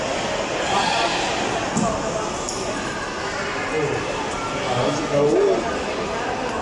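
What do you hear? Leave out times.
Indistinct background voices of people talking in a large indoor public space, over a steady hum of the hall.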